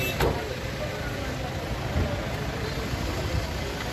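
Vehicle engines running, a steady low rumble, with faint voices in the background. A single sharp knock comes about half a second in.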